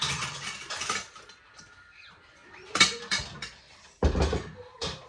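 Kitchen handling noise: utensils and dishes clattering and scraping in several short bursts, with a heavier thump about four seconds in.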